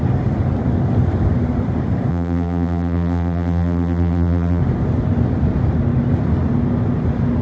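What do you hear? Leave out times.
Vehicle driving on a highway, heard from inside the cabin.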